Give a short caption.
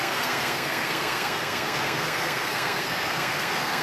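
Steady heavy rain.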